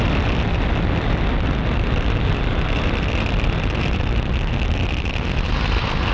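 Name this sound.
rocket engine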